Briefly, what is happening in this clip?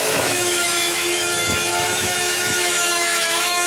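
Cordless drill driving screws through a steel door hinge into a wooden door frame.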